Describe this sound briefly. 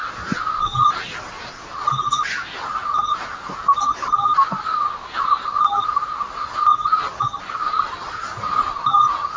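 A faint, steady high-pitched whine that wavers slightly, with scattered faint clicks.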